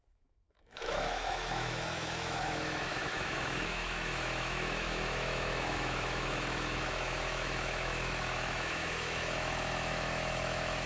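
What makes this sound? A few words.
reciprocating saw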